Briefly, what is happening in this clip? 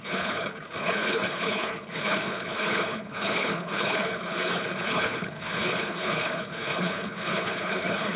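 A staysail halyard being hauled up the mast in repeated pulls, the rope rasping as it runs through its block.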